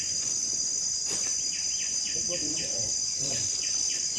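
Steady, high-pitched chorus of forest insects buzzing without a break, with a faint quicker chirping pulse underneath in the middle.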